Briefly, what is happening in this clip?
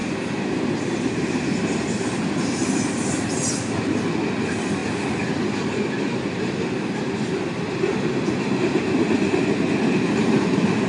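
Loaded coal cars of a Canadian National freight train rolling past at steady speed.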